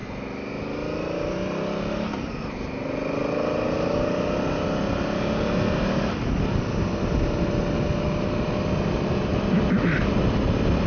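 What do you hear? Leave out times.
Honda Africa Twin CRF1000L's parallel-twin engine pulling away and accelerating.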